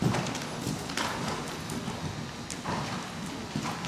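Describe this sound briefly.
Horse cantering on a dirt arena footing: hoofbeats in an uneven rhythm, a few landing louder than the rest.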